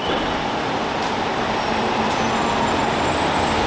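Steady rumble and hiss of a road vehicle in motion, with a high steady tone that stops just after the start.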